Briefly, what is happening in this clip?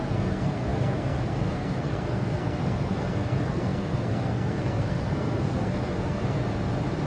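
Steady cabin noise of a Boeing 787 Dreamliner in its climb after takeoff: its Rolls-Royce Trent 1000 engines and the airflow heard as an even low noise from inside the cabin, with faint steady tones above it.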